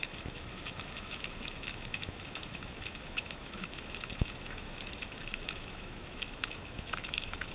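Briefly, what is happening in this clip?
Underwater ambience: a steady hiss with irregular sharp clicks and crackles, a few of them louder and spread through.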